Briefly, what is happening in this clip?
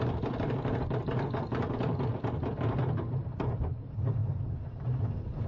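Steel roller coaster train heard from the front seat: the wheels rumble and clatter along the track.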